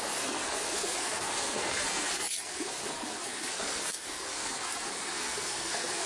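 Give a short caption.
Fast stream water rushing steadily in an even, loud wash, briefly dipping a few times.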